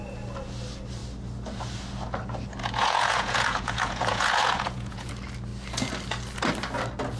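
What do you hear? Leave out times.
Handling and small knocks around an office desk, with rustling and two sharp knocks, over a low steady hum.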